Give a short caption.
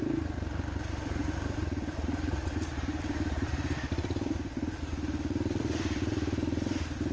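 Yamaha TT-R230 dirt bike's single-cylinder four-stroke engine running under a riding load on a wooded trail, its revs rising and falling with the throttle. A few sharp clicks and clatters come through over it.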